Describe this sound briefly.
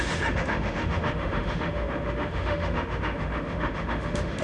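Siberian huskies panting steadily with open mouths.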